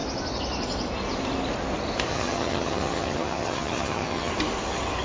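A bird trilling briefly near the start over a steady low background rumble, with a few faint clicks later on.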